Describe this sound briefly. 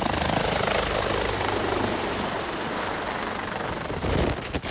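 Helicopter running close by: a loud steady rotor chop under heavy blade and turbine noise.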